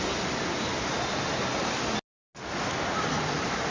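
Steady, loud background noise of a busy shopping mall concourse, a featureless hum and hiss of the large hall. It cuts out completely for about a third of a second a little over two seconds in, then returns.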